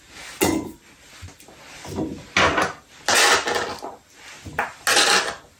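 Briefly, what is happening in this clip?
Knife blade scraping diced cucumber across a plastic cutting board and into a bowl, in several short strokes.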